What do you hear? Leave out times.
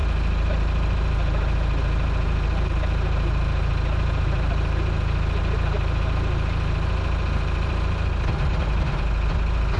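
Towboat's engine idling steadily at low speed, an unchanging low drone.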